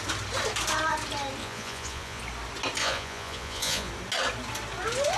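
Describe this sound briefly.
A metal spoon stirring pork in sauce in a large metal wok.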